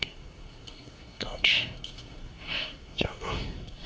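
A single sharp computer mouse click on the Commit button, then soft breathy whisper-like sounds close to the microphone.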